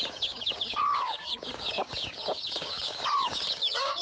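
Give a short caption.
A brood of young chicks peeping constantly in a dense, high-pitched chorus.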